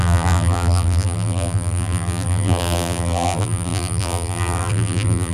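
A steady low rumble like a motor running, with faint crinkling and rustling of a wilted banana leaf being folded and pressed around the rim of a metal pot, over a thin high steady insect drone.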